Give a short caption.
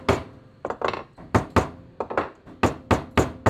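A chisel being struck in rapid runs of sharp blows, chopping square mortises into a wooden board.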